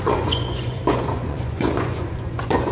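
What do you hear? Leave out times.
Tennis balls struck by racquets and bouncing on an indoor hard court.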